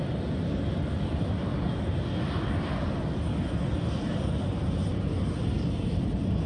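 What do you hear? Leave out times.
Airplane engines at high power as aircraft take off from the runway.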